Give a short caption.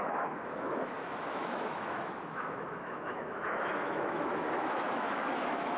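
Lockheed Martin F-22 Raptor's twin Pratt & Whitney F119 turbofans in flight.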